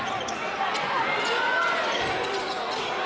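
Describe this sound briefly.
A basketball dribbled on a hardwood gym floor over a crowd's chatter and shouts, with short sharp ticks of bounces and sneaker squeaks.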